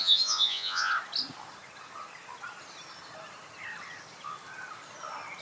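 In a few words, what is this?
animal calls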